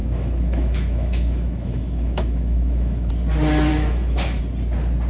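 Steady low hum of supermarket ambience, with several sharp clicks and knocks as tin cans are handled at the shelf, and a brief pitched tone about three seconds in.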